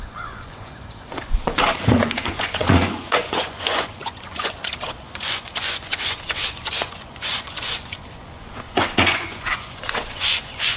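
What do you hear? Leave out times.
A wet car wheel and tyre being hand-scrubbed with a detailing brush and wash mitt.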